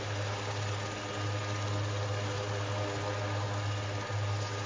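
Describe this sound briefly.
Aerospatiale AS332L1 Super Puma twin-turbine helicopter running on the ground with its rotors turning. It makes a loud, steady drone with a strong low hum under several steady whines.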